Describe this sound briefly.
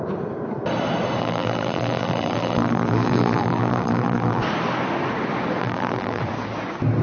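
Outdoor street ambience: a steady wash of wind and traffic noise that changes abruptly at several cuts.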